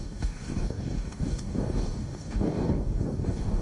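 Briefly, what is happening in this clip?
Ski-Doo Skandic 900 ACE snowmobile, a three-cylinder four-stroke, running under way across snow, its engine pitch rising and falling as it changes speed, with wind rushing over the microphone.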